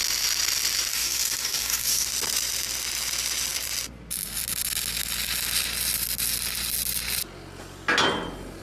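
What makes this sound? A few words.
welding arc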